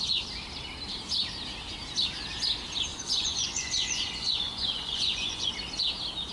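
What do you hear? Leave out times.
Small birds chirping continuously: a steady stream of quick, high chirps.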